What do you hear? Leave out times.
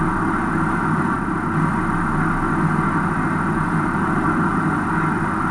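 Steady driving noise of a car at highway speed, heard from inside the cabin.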